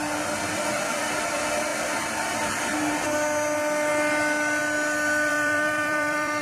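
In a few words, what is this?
CNC router spindle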